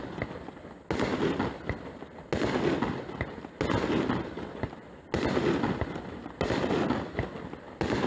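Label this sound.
fireworks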